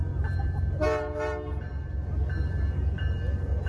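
A diesel locomotive's air horn sounds one short blast of under a second, about a second in, over the steady low rumble of a train. A grade-crossing bell dings about every 0.7 seconds throughout.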